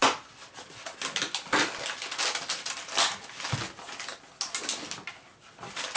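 Cardboard package being pulled open by hand: irregular tearing, scraping and crinkling of cardboard and paper wrapping.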